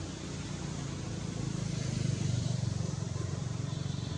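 A motor vehicle engine running steadily, its low hum growing louder about halfway through.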